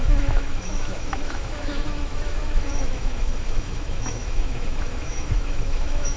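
A fly buzzing, its hum wavering in pitch, with short high insect chirps repeating about once a second and a few faint crackles.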